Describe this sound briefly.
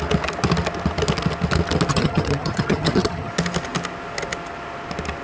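Typing on a computer keyboard: runs of rapid key clicks broken by a few short pauses.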